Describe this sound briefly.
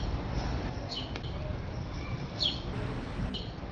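House sparrow chirping.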